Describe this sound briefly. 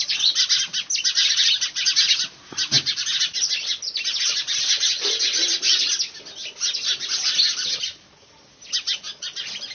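Many small birds chirping in a dense, rapid chatter.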